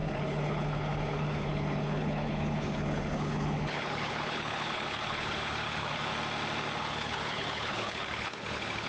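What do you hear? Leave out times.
Engine of a Wood-Mizer LT40 hydraulic band sawmill running steadily, a low, even hum.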